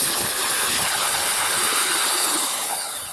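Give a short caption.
Electric drill with a paddle mixer running steadily at speed, stirring Thermix chimney insulation mix with water in a plastic tub.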